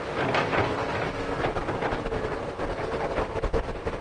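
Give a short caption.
Hydraulic excavators working, their diesel engines running with a steady whine, with knocks and clanks from the buckets in the soil.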